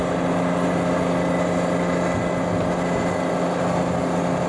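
Steady mechanical hum of running machinery: a constant low drone with a faint higher whine.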